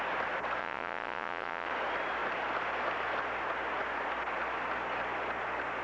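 An audience applauding steadily, with dense, unbroken clapping.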